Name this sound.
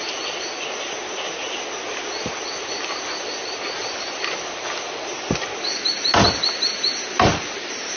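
chopping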